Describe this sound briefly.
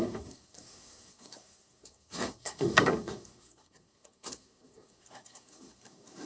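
Water sloshing and splashing with scattered knocks and rattles against a wooden boat's hull as a fisherman works a pole and a net from the bow.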